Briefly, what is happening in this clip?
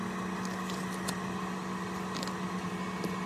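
A paper instruction leaflet being unfolded and handled.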